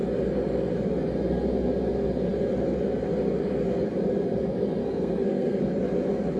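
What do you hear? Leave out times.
A forge running with a steady, unchanging noise while knife blades heat in it toward hardening temperature, just short of going non-magnetic before an oil quench.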